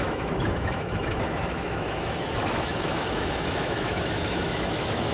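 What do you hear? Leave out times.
A heavy truck's diesel engine running under way, heard inside the cab with steady road noise.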